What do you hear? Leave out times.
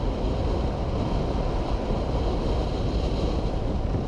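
Steady wind rush on the camera microphone at highway speed, mixed with the Suzuki DR650SE's single-cylinder engine running at a steady cruise.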